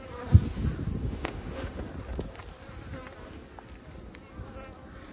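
Honeybees buzzing faintly around an opened hive, with a single knock about half a second in as a wooden frame is handled.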